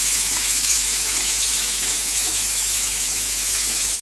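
Chopped onion, green chilli and capsicum sizzling in hot oil in a non-stick pan as they are stirred, a steady hiss. The sound cuts out abruptly for a moment near the end.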